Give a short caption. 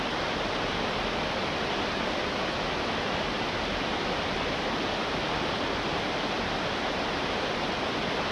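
Waterfall cascading over rocks: a steady, even rush of falling water.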